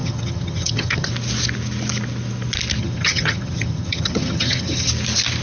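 Thin Bible pages being leafed through by hand: faint, scattered paper rustles and flicks, the sharpest a little under three seconds in, over a low steady hum.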